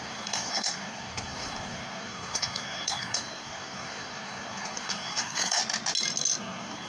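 Scattered plastic clicks and light knocks from a toy RC car and its hand-held remote being handled on a hard stone floor, with a quick run of louder clatters about five and a half to six and a half seconds in.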